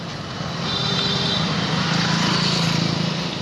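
Street traffic of cars and auto-rickshaws going by, engines running steadily. One vehicle passes close and is loudest about two and a half seconds in.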